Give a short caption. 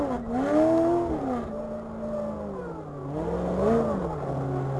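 Rock racing buggy's engine revving up and falling back over and over as it is driven over rough ground, heard from inside the roll cage.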